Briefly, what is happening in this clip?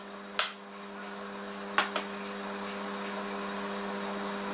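White powder-coated metal shelf parts knocking and clicking against each other as the square-tube uprights and frame sections are handled and fitted together. It comes as a series of sharp metal knocks.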